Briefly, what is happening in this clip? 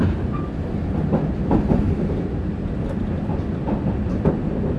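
JR 189 series electric train heard from inside the passenger cabin while running: a steady rumble of wheels on rail, with the clickety-clack of rail joints and scattered clicks.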